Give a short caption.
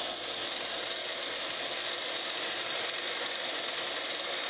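Central Machinery bench belt sander running with a steady whine while a steel knife blade, forged from a railroad spike, is ground against the moving belt in a shower of sparks, giving a continuous rasping hiss that thins out briefly a few times.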